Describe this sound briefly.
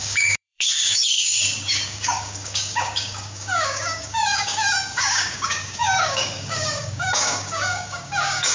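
Baby macaques squeaking and chirping over and over, many short high calls that mostly fall in pitch, over a faint steady low hum.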